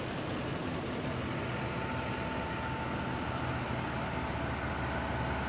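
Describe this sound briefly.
Parked emergency vehicles, an ambulance and a fire truck, running at idle: a steady low engine hum with a few faint held whining tones.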